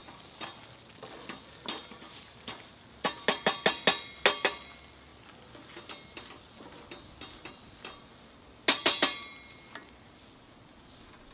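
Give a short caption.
Wooden spatula stirring tagliatelle in a cast iron skillet, knocking and clinking against the pan.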